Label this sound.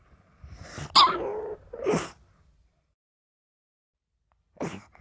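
dog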